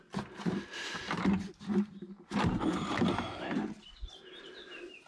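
Plastic knocks, clicks and rattles of a Toyota GR Yaris's stock air box and intake hose being taken apart by hand, loudest about a second and a half and two and a half seconds in, then quieter handling.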